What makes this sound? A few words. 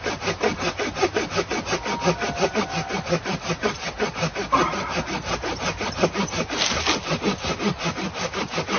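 hand saw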